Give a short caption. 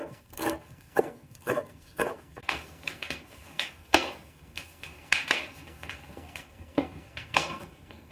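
A kitchen knife chopping fresh herbs on a wooden cutting board, heard as repeated irregular knocks of the blade on the wood.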